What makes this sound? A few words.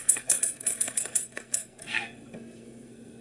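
typewriter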